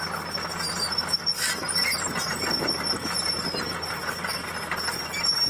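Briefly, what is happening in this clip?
Hitachi hydraulic excavator travelling on its steel tracks: the diesel engine runs steadily under a clattering of track links, with a thin high-pitched squeal over it.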